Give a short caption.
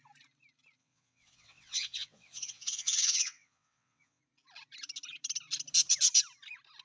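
A flock of budgerigars chattering and warbling in repeated bursts of fast, high chirps, with short pauses between the bursts.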